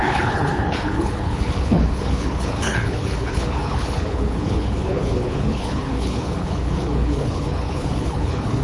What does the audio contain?
Vaccination process sound in Russian Sputnik V covivak inoculation
пандемия эпидемия коронавирус ковид ковид19 ковидники вакцинация ковидиоты укол прививка антипрививочники
spuntik, coronovirus, pandemic